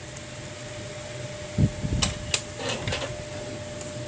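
A soft knock and a few sharp little clicks about two seconds in, from a screwdriver and tiny screws being handled over the metal earpiece bracket of an iPhone 6 Plus display assembly, over a faint steady hum.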